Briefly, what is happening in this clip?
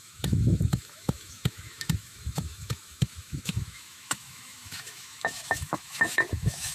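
Stone roller crushing lumps of jaggery on a flat stone grinding slab.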